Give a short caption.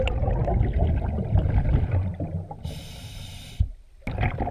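Scuba diver breathing through a regulator underwater.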